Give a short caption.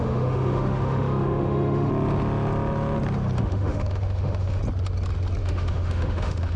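Buggy Kadron's air-cooled Volkswagen 1600 flat-four engine pulling the car up through the gears.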